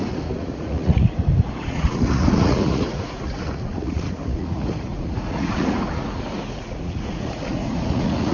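Small sea waves breaking and washing up the sand at the water's edge, swelling and ebbing about every three seconds, with wind buffeting the microphone.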